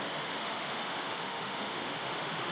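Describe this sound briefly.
Steady rush of falling water from a tall waterfall of about 30 metres, heard from near the top of the drop.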